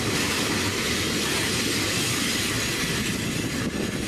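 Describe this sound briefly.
Double-stack container train passing on a curve.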